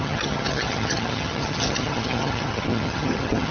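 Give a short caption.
Photocards being handled and slid into clear plastic binder sleeves.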